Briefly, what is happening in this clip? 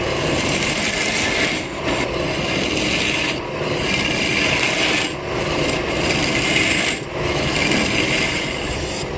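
Wood lathe spinning a wooden blank while a hand-held turning tool cuts into it: a continuous scraping cut, broken by many brief gaps as the tool eases off, with a steady lathe hum underneath.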